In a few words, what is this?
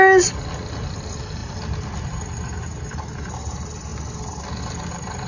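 voice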